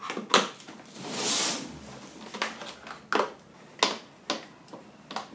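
Handling noise from a wet and dry vacuum's plastic parts: a string of light clicks and knocks, with a short rustling swish about a second in.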